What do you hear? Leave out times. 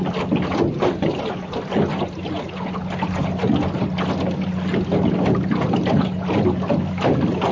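Small aluminum fishing boat under way at low speed, a motor giving a steady low hum. Water laps and slaps irregularly against the aluminum hull.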